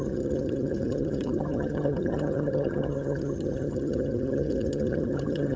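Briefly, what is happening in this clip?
Underwater sound of water and bubbling, picked up by a camera below the surface: a steady, muffled churning rumble with little high end.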